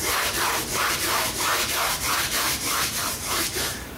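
Eraser rubbing chalk off a blackboard in quick back-and-forth strokes, about three a second, faint and growing fainter toward the end.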